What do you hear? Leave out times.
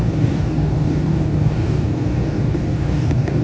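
Steady low engine rumble.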